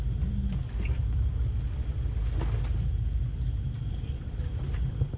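Steady low rumble aboard a sailing yacht under way in a strong wind, with a few faint ticks over it.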